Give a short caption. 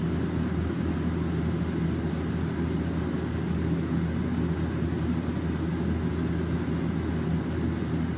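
Steady low machine hum with a constant rumble, unchanging throughout, like a running fan or air conditioner in a room.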